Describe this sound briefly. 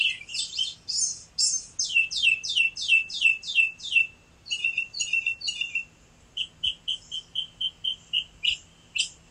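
Small songbirds singing continuously.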